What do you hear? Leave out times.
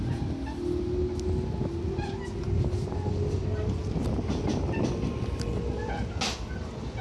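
Tobu 10000 series electric train running, with a steady low rumble and scattered clicks of wheels over rail joints.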